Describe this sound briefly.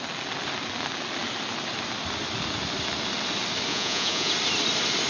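Heavy rain with the rush of muddy floodwater.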